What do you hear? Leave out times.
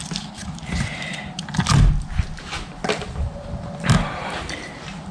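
Wire strippers cutting and stripping 12-gauge electrical wire: a few sharp snips and crunches.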